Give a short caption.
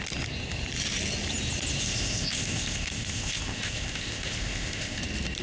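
Plastic sachet crinkling as it is torn open and its contents shaken out into a cup.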